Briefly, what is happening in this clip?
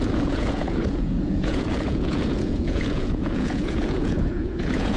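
Heavy wind buffeting on an action camera's microphone as a Santa Cruz Nomad mountain bike runs fast down a rough dirt trail, with tyre rumble and repeated clattering knocks from the bike over rocks and bumps.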